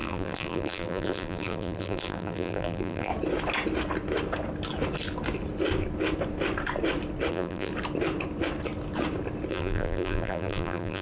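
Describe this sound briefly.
Close-miked chewing of hand-eaten rice and curry, with many short mouth clicks and smacks following one another all through.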